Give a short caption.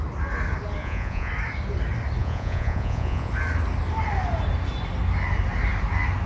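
Crows cawing repeatedly in short calls over a steady low rumble.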